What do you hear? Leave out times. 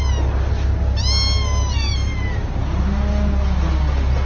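Kittens meowing.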